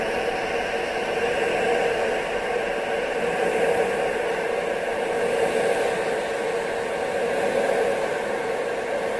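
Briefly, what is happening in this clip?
Steady wind-like rushing hiss for tinnitus sound therapy, its noise gathered in several bands from low to high and swelling and easing gently without a break.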